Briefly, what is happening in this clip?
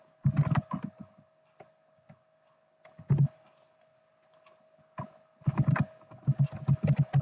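Computer keyboard typing: a short burst of keystrokes, a lone stroke or two.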